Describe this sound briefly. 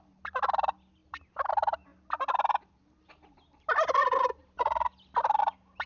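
Male domestic turkey gobbling.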